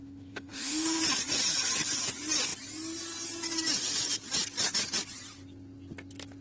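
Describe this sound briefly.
A small handheld power tool running with a steady hum, cutting into the plastic hard body of an RC crawler to open up the wheel arches. Two long harsh cutting stretches.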